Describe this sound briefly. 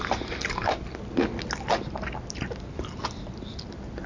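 Close-miked chewing of braised chicken adobo and rice eaten by hand: irregular wet mouth clicks and bites, one after another.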